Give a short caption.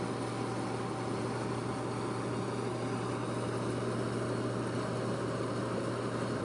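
CLAAS Crop Tiger 30 combine harvester running steadily while its unloading auger pours paddy grain into a tractor trailer: a constant engine hum with a dense rushing noise over it.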